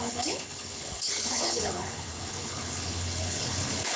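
Diced potato, carrot and peas sizzling in oil in a metal kadai while a metal spatula stirs and scrapes the pan. The spatula clinks sharply against the pan a few times, loudest near the end.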